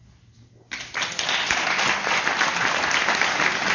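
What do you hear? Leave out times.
The last chord of a nylon-string classical guitar rings out faintly.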